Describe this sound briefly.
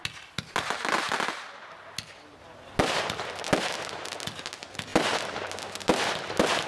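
Crescendo 1.3G firework barrage firing.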